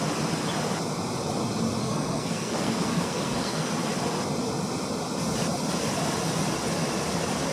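Steady outdoor background hiss with a constant high-pitched insect chorus; no distinct events.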